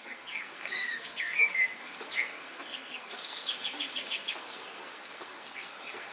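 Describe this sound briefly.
Songbirds chirping and calling in short whistled phrases and quick rattling trills over a steady background hiss.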